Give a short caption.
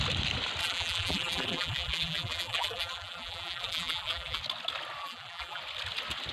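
Wire-mesh prawn trap handled among water plants: rustling and low rumbling handling noise.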